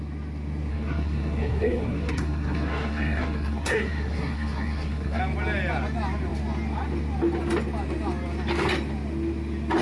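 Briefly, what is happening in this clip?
Compact excavator running, with a steady engine hum and a steady whine, while its steel bucket scrapes and knocks against broken concrete and rock in irregular clanks and crunches.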